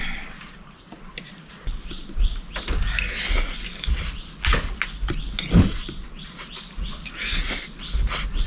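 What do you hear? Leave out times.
Eating sounds: a spoon clicking against a plate and bouts of chewing.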